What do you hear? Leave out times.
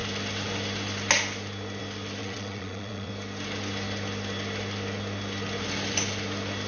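Gemsy single-needle industrial sewing machine top-stitching pleated mask fabric.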